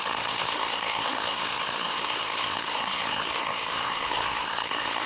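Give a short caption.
Rotary hammer drill boring into concrete with a large four-flute bit, running steadily at an even level.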